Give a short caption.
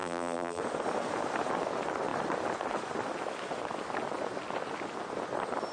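Wind rushing over the microphone and road noise during a ride through city streets: a steady, dense crackling hiss.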